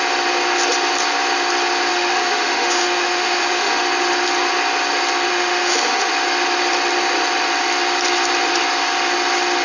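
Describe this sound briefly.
Steady background hum with a faint hiss, with a few faint clicks now and then.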